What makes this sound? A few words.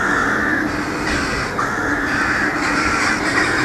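crow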